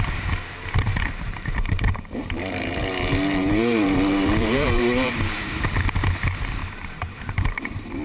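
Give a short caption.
KTM SX 250 two-stroke motocross bike engine revving hard on the track, heard from the rider's helmet. Its pitch rises and falls again and again with the throttle in two stretches, over a steady low rumble.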